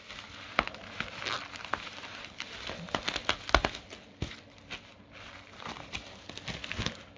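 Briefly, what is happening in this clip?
Plastic bubble wrap crinkling and crackling as it is handled and pulled back by hand: irregular sharp crackles throughout.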